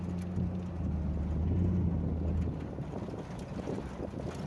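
Pickup truck driving on a gravel road, heard from its open bed: a steady low drone from the truck that stops a little under three seconds in, over wind buffeting the microphone and the rumble of tyres on gravel.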